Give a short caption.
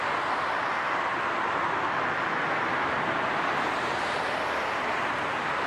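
Jet airliner engine noise: a steady, even roar that neither rises nor falls.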